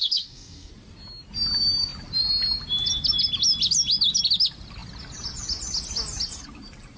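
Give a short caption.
Canada warbler singing.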